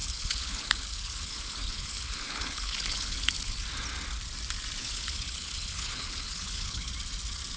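Wind buffeting the microphone: a steady low rumble under a soft, even hiss, with a few faint clicks scattered through.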